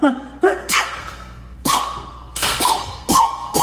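Beatboxing: sharp mouth-made percussion hits, opening with a falling vocal glide. About halfway through, a held high tone enters with quick pitch blips on top of the beat, made with hands held at the mouth.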